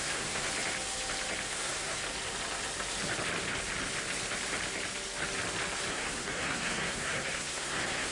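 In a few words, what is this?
hiss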